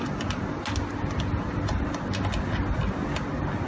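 Irregular small clicks and taps of test-lead connectors being fitted and tightened on the terminal posts of an overhead line fault locator's panel, over a steady low hum.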